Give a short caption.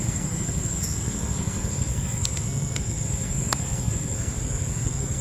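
Outdoor ambience: a steady, high insect drone over a low rumble.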